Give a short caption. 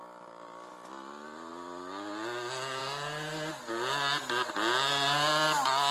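Yamaha DT 80 two-stroke single-cylinder dirt bike engine revving hard under load, growing from faint to loud as the bike approaches and climbs a slope close by, pitch rising and falling as the throttle is worked.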